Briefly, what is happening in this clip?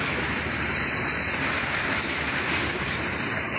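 A freight train passes at close range. First the diesel locomotive goes by, its engine a deep hum.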